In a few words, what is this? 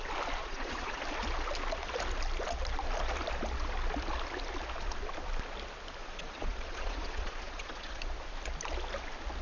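river water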